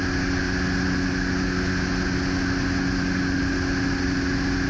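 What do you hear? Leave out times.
Light propeller aircraft's engine and propeller droning steadily in level cruise flight, with a constant rush of airflow. The pitch holds steady throughout.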